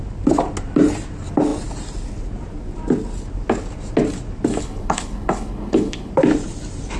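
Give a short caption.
Irregular knocks and scrapes of a utensil against a mixing bowl as thick chocolate-chip cake batter is scraped out into a parchment-lined air fryer basket, a few dozen taps in all.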